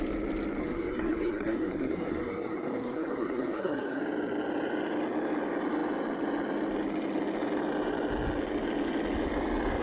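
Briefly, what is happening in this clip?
Simulated V8 engine sound from an RC crawler's ESS-One sound module, running steadily with a pitch that wavers slightly, mixed with the electric drivetrain's whine as the truck drives.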